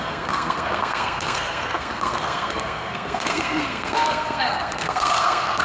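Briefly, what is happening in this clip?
Pickleball play: sharp pops of paddles striking the perforated plastic ball, at irregular intervals throughout, from this court and neighbouring ones, over indistinct voices.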